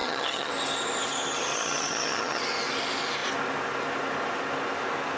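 Colchester metal lathe running under power with a steady gear hum while the tool takes a cut: a high whistle from the cut slides down in pitch and stops about three seconds in.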